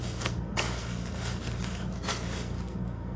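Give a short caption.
Tissue paper rustling and crinkling as an item is wrapped by hand and taped.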